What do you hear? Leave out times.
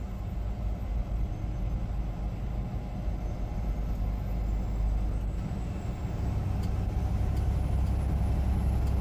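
Semi-truck's diesel engine running with a steady low drone that swells and eases a few times, its pitch and loudness shifting with the engine's load.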